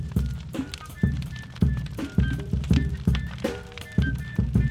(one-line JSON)
{"title": "Arkhangelsk Region, Russia - Festival TAYBOLA live drums + big fire", "date": "2013-07-20 02:40:00", "description": "open air festival TAYBOLA: live drums + big fire\nRecorded on Rode NTG-2 + Zoom H4n.\nфестиваль ТАЙБОЛА: живые барабаны и большой костер, на берегу моря", "latitude": "64.55", "longitude": "39.52", "timezone": "Europe/Moscow"}